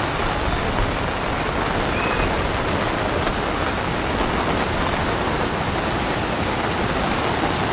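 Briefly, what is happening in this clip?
Torrential rain falling steadily: a dense, even hiss of rain on surfaces.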